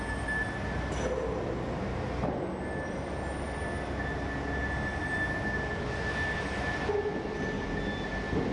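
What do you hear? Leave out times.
Kalmar 45-ton forklift running under load while its ingot clamp handles a hot ingot: a dense, steady rumble with a high, steady whine on top.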